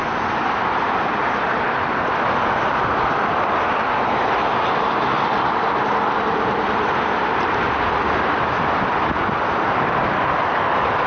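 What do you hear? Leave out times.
Steady jet engine noise from airliners, with faint low engine tones coming and going.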